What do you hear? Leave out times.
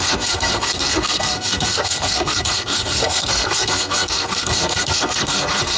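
Hand hacksaw cutting through a rusted steel muffler clamp on an exhaust pipe, in quick, even back-and-forth strokes that rasp steadily without a pause.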